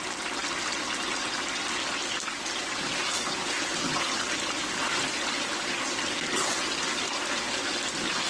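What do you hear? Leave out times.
Chopped eggplant, onion and tomato paste frying in oil in a metal pot, with a steady sizzle. A few sharp knocks of the wooden stirring spoon against the pot.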